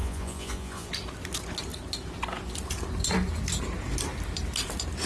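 Two people eating rice and curry by hand from plates: fingers scraping and tapping on the plates, giving scattered small clicks, with a sharper click about halfway through and another near the end.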